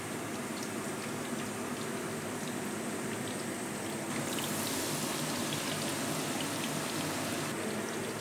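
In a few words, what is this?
deep fryer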